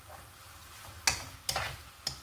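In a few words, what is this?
stirring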